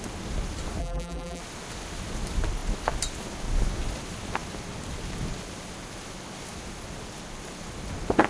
180219 Flag flapping in wind, noisy BAHAMAS
Flag on pole flapping in the wind. Bahamas. Rode NT2
flag, flapping, wind